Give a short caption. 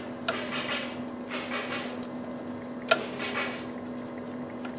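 Gloved hands handling plastic hoses and connectors in a car's engine bay: irregular rustling and light plastic clicks.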